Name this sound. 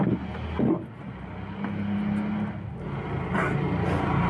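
motor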